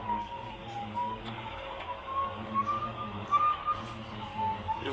radialx on FM radio intersects with live living room studio ambience